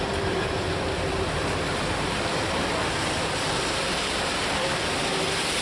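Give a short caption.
Norfolk Southern freight train of tank cars rolling past: a steady rumble of wheels on rail, with thin, steady squealing tones from the wheels.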